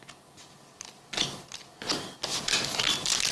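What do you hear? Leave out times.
Chrome trading cards handled in a stack, sliding and scraping against one another as they are flipped through.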